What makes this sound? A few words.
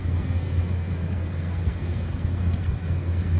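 ship engine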